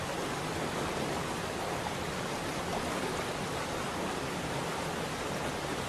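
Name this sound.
noise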